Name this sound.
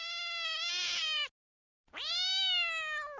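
cat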